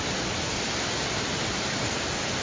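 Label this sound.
waterfall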